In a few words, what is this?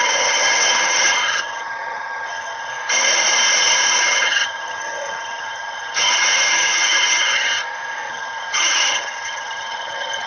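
milling machine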